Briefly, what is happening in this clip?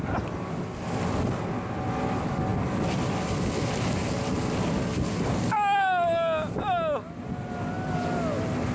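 Banana boat ride at speed: wind buffets the phone microphone over rushing water, with the towing speedboat's engine droning steadily underneath.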